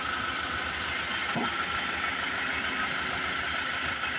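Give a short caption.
Isuzu Traviz diesel engine idling steadily, with a new clutch lining and pressure plate fitted, under a steady high whine. A few sharp knocks come over it.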